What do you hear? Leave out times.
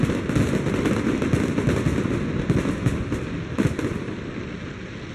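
Aerial fireworks display: shells bursting with sharp bangs over a continuous crackle.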